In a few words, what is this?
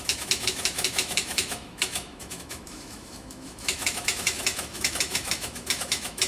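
keyboard typing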